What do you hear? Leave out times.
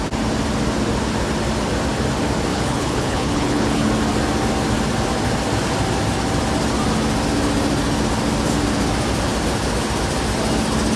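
NR class diesel-electric locomotives hauling a train into the platform.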